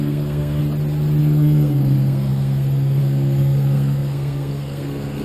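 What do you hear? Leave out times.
An engine's steady drone.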